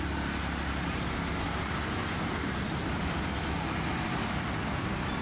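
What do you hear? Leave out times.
Jet airliner engines running loudly and steadily: a dense, even rushing roar with no break.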